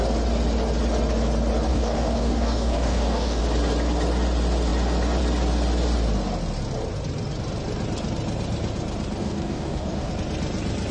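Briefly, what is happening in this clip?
Tractor diesel engine running steadily.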